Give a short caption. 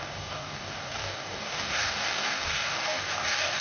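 Snails stir-frying in a pan over a gas wok burner.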